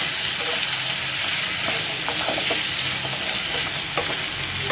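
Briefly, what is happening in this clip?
Boiled chickpeas frying in oil in a steel kadai with a steady sizzle, while a wooden spatula stirs them, scraping and knocking against the pan now and then.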